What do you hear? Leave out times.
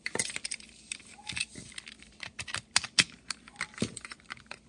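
Irregular small clicks, taps and rattles of plastic toy-train parts and a screwdriver being handled: screws turned out of a Tomy engine's plastic chassis, the tool set down, and the body and parts moved and fitted together on a table.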